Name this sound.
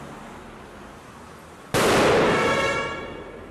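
firecracker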